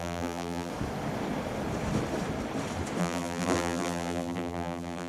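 Sea waves washing and breaking against a rocky shoreline, a steady rushing noise that is briefly louder about three and a half seconds in, with wind buffeting the microphone.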